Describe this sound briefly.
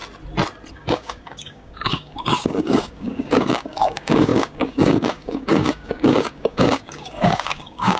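Hard frozen ice cubes being bitten and chewed close to a clip-on microphone.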